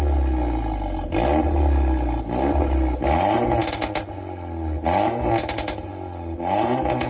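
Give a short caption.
VW Tiguan R's turbocharged 2.0-litre four-cylinder petrol engine, fitted with an aftermarket downpipe and no particulate filter, being revved through its exhaust: about five throttle blips, rising and falling. Several of the blips end in bursts of crackling pops as the revs drop.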